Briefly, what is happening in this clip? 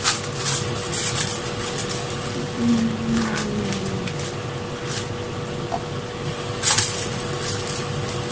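Onions, peppers and mushrooms frying in a pan: a steady low sizzle with scattered pops and crackles, over a faint steady hum.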